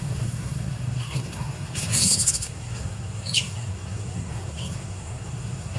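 A few short, high-pitched animal squeaks. About two seconds in comes a louder, shrill, noisy burst, and a second later a squeal that falls in pitch, all over a steady low hum.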